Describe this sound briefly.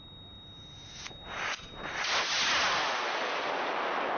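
A high-power rocket's solid-fuel motor launching.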